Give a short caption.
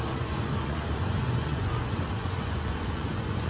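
Steady low drone of bakery machinery running, an even mechanical noise with no breaks.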